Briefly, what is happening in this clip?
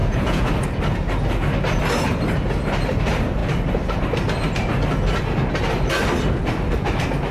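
Freight cars of a Canadian National train rolling across a steel deck-girder railway bridge.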